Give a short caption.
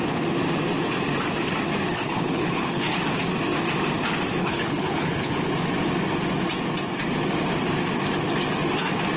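JCB backhoe loader's diesel engine working under load while the machine digs, loud and dense.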